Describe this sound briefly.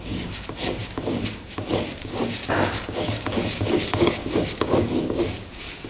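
Irregular rubbing, scraping and light clicks of metal parts handled by hand on a workbench, over a low steady hum.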